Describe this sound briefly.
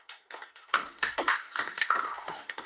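Ping pong ball bouncing on the table and off a paddle.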